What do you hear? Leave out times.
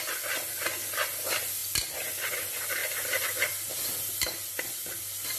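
Onions, ginger-garlic paste and green chillies sizzling in oil in an aluminium pressure cooker, with a metal ladle scraping against the pan over and over as the masala is stirred and sautéed.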